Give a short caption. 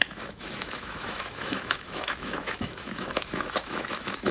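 Hands squeezing and kneading slime, making quick sticky pops and clicks.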